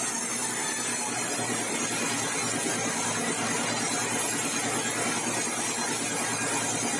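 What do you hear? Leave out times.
Sawmill vertical band saw running, its motor humming steadily while the blade cuts through bengkirai timber.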